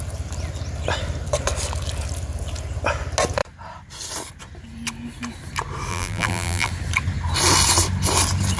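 Light clicks and scrapes, then, after a sudden change about three seconds in, a man eating boiled pig leg and banana flower: wet biting and chewing mouth sounds, loudest near the end.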